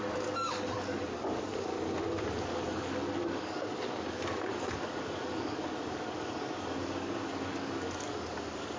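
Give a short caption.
Safari game-drive vehicle's engine running steadily as it creeps along behind a walking leopard, with a few sharp clicks and knocks.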